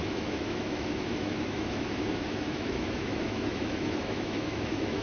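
Case IH combine running steadily while harvesting corn and unloading grain on the go: an even engine and machinery hum, heard from inside the cab.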